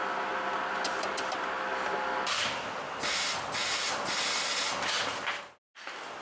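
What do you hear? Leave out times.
Compressed air from a vehicle airline hissing: a steady hiss with a faint hum.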